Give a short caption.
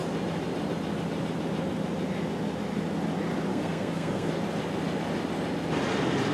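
Indian Railways WDM2 diesel-electric locomotive's engine running with a steady low drone.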